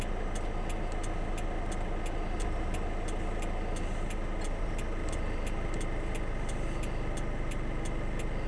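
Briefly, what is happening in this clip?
Engines idling steadily with a light, fast ticking running through the hum.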